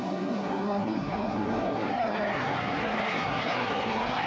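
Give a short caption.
Two Japanese auto race motorcycles, with 600 cc parallel-twin four-stroke engines, running at racing speed together around the oval.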